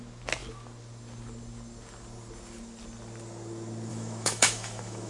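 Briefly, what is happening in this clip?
Footsteps through dry leaf litter.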